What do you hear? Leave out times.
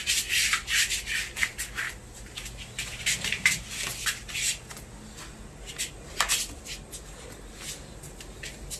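Golden retriever puppy's claws clicking on a hard laminate floor as she walks, in irregular clusters of short ticks.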